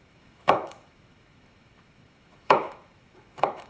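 Kitchen knife chopping a red onion on a wooden cutting board: a few sharp, separate chops with pauses between them, the last two close together.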